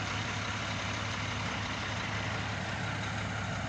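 Truck engine idling steadily: a low hum under an even rushing noise.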